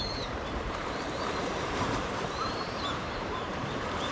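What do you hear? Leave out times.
Steady rush of rough sea surf and wind, with faint high chirps over it.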